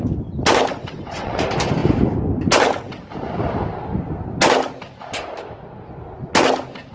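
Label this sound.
pistol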